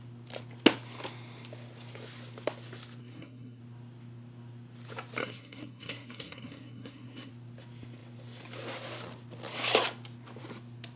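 VHS tapes being handled: sharp clicks and knocks of plastic cassettes and cardboard sleeves being set down and picked up, with rustling in between. The loudest click comes about half a second in, and a longer rustle with a knock comes near the end. A steady low hum runs underneath.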